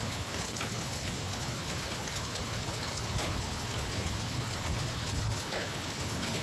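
Light rain falling: a steady hiss with scattered sharp ticks of drops, the clearest about three and a half seconds in and again near six seconds.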